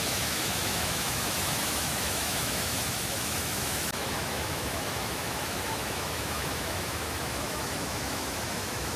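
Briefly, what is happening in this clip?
Rhine Falls, a large waterfall, heard close up as a loud, steady rush of falling water.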